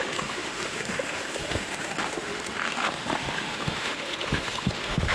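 Shallow hill stream trickling steadily over and between stones, with a few sharp scuffs and clicks of footsteps on the stony path.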